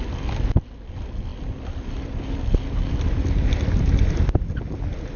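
Wind buffeting the microphone over a low rumble as an electric mountain bike rolls fast downhill over grass, with a few sharp knocks from the bike on the bumpy ground.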